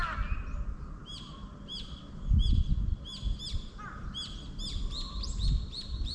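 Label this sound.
crow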